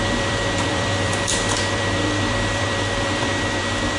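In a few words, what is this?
ribbon cable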